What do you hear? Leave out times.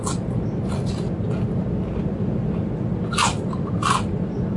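Crisp ridged potato chips crunching as they are bitten and chewed.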